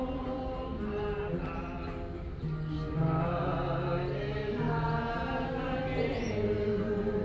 永康公園, Taoyuan City - learning to sing Japanese songs
A group of old people are learning to sing Japanese songs, in the Park, birds sound